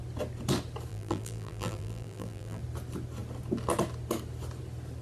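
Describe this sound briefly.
Clear plastic doll packaging being handled and pulled apart by hand.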